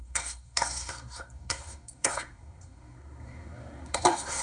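Steel spoon clinking and scraping against stainless-steel bowls while scooping thick curd: a few short clinks, then a longer scrape near the end.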